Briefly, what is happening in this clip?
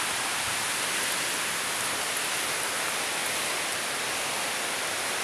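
Steady rushing of the Sandanska Bistritsa, a mountain river: an even, unbroken hiss of running water.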